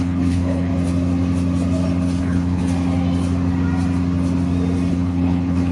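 A steady low hum with room noise and no distinct events.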